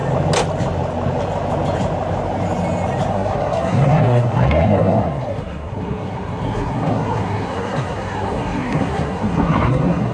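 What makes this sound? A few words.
car engine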